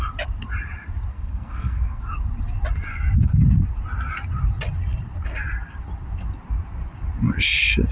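Outdoor background with a low wind rumble on the microphone, a heavier handling bump about three and a half seconds in as the phone is swung around, and a few faint short animal calls.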